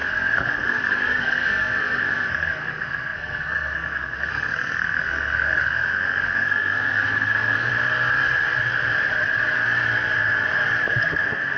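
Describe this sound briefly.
Dirt bike engine running under way.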